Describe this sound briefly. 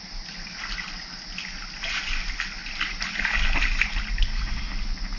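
Hooked smallmouth bass splashing and thrashing at the surface as it is played to the bank, in several irregular bursts of sloshing water.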